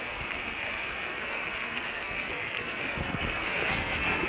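Rushing whitewater of a small river at high flood flow, a steady loud roar from the kayak's cockpit, with low buffeting of water and wind on the microphone growing stronger in the second half.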